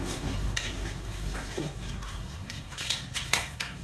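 Eating at the table: chewing with a few sharp clicks of chopsticks against a rice bowl, the loudest pair about two and a half to three seconds in, over a low steady hum.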